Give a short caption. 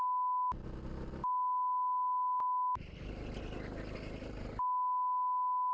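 Kart engine at full throttle.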